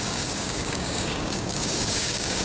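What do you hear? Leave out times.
Fire crackling and hissing in a small steel Firebox stove, with fat sizzling as a thick steak is seared over the flames. Occasional sharp pops stand out from the steady hiss.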